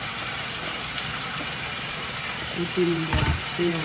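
Ground meat and peppers sizzling in a hot pan, a steady frying hiss, with one knock a little past three seconds in as a spatula works the pan.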